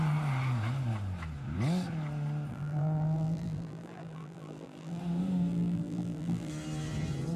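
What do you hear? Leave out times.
Renault Clio's four-cylinder engine revving hard and dropping repeatedly through a slalom, with gear changes, and tyres squealing in the turns.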